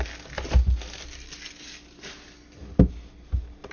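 Cellophane shrink wrap being torn and crinkled off a Panini Revolution basketball card box. It comes in several short crackles with a few soft thumps from the box being handled.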